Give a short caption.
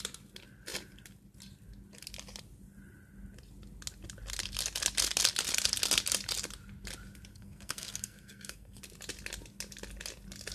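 Small plastic glitter packets crinkling and rustling as they are handled and shaken out over a plastic bowl.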